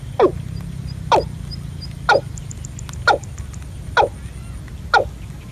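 A bird calling: a short, sharp note that falls steeply in pitch, repeated evenly about once a second, seven times.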